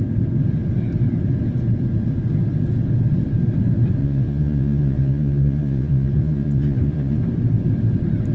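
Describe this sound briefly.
Cabin noise inside a Boeing 767-400ER on approach: the steady roar of its General Electric CF6 turbofans and the airflow, with a thin steady high whine.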